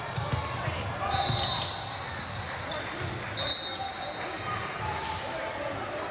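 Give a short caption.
Basketball game in a large gym: a basketball bouncing on the hardwood court, with indistinct voices and shouts from players and spectators echoing through the hall.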